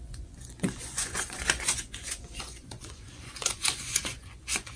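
Paper dollar bills and the clear plastic pockets of a cash budget wallet being handled: a run of soft, short rustles, crinkles and clicks.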